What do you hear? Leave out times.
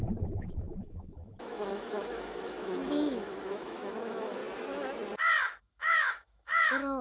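Low underwater rumble.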